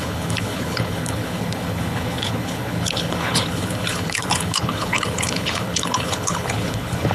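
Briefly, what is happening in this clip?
A man chewing raw lemon pieces close to the microphone: many small wet clicks and crunches from his mouth.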